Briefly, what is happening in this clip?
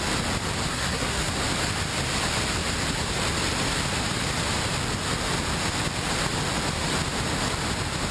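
Steady rush of airflow over a camera mounted on a glider's wing in flight: loud, even wind noise on the microphone with no engine or other events.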